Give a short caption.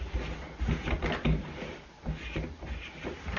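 Microfiber cloth wiping and rubbing around a front-load washer's rubber door gasket.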